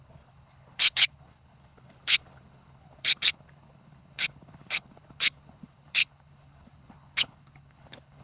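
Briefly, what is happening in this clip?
Sand martins calling: short, harsh chirps at irregular intervals, often in quick pairs, about nineteen in all, with a faint steady low hum underneath.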